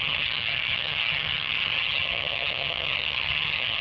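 Dusk ambience in the bush: a steady, high-pitched chorus of insects, with a faint run of rapid pulsing calls underneath about halfway through.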